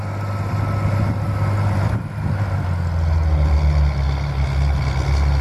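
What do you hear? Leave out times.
John Deere 8320 tractor's six-cylinder diesel engine running steadily under load while pulling a disc harrow through stubble.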